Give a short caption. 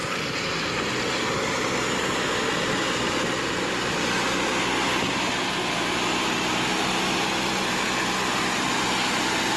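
JCB backhoe loader's diesel engine running under load as its front bucket pushes soil and gravel.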